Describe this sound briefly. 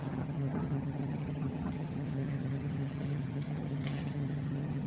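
Steady low hum, with a few faint clicks and taps from handling.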